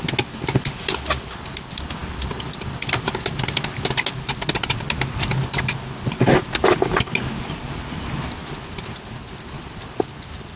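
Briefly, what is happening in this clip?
A metal spoon stirring chopped tomatoes in a ceramic bowl, clinking and scraping against the bowl in quick, irregular taps.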